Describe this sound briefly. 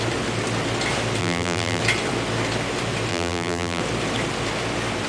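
Steady rain falling, with a few sharper drops tapping now and then.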